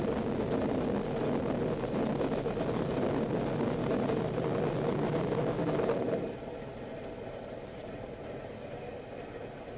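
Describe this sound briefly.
A glider's takeoff roll on aerotow across a dry lake bed, heard from the cockpit.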